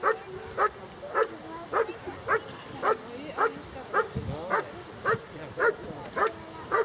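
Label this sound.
dog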